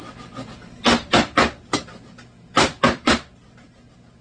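A loaf pan of zucchini bread batter rapped down on the table to settle the bubbles: three sharp knocks about a second in, and three more near three seconds.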